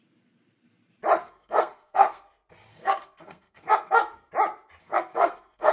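Dogs barking: a string of about ten short barks, some in quick pairs, starting about a second in.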